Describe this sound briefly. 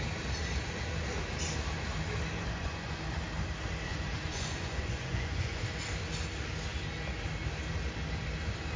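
Loaded coal hopper cars of a freight train rolling past: a steady rumble of steel wheels on rail. Brief high-pitched wheel squeals cut in a few times.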